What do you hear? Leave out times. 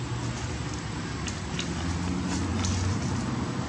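Steady outdoor background rumble and hiss with a low hum, broken by a few faint clicks.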